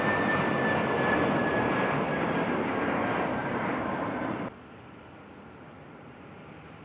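Jet airliner engines running loud, with a high whine that slowly falls in pitch. The sound cuts off abruptly about four and a half seconds in, leaving a much quieter steady background hum.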